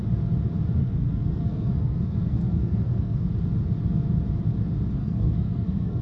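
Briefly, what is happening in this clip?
Jet airliner cabin noise in flight, heard at a window seat over the wing: a steady low rumble of engines and airflow, with a faint thin whine above it.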